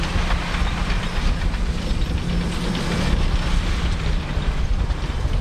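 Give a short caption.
Caterpillar D8K crawler dozers working: heavy diesel engines running hard and steady under load, with a dense clatter of tracks and steel over it.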